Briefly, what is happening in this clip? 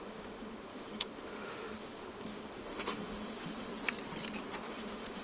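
Honey bees buzzing in a steady drone around a freshly cut wild honeycomb, with scattered small clicks from handling the comb.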